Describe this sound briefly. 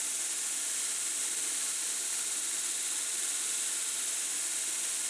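Belt grinder running steadily, its abrasive belt hissing as a hand-held steel graver blank is ground against it, throwing sparks.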